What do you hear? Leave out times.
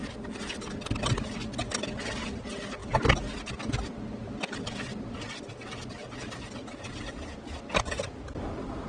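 Wire whisk stirring dry flour mix in a stainless steel bowl: a rapid run of scratchy scraping and ticking as the wires rub the metal, with a couple of louder clinks against the bowl.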